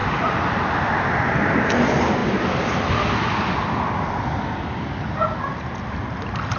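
Shallow water sloshing and lapping as a large fish is held in it and worked back and forth to get water over its gills and revive it before release. A few small splashes come near the end.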